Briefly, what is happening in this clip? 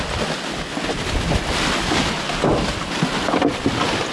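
Wind buffeting the microphone, with rustling and scattered sharp knocks and clicks as rubbish in a dumpster is rummaged through.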